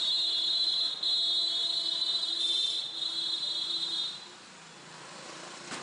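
A vehicle horn sounding long and buzzy, with two brief breaks, stopping a little past four seconds in; then quieter street traffic noise.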